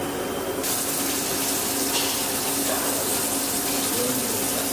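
Water running steadily into an air fryer basket to soak off a week of grease, starting just after the beginning, with a faint low hum under it.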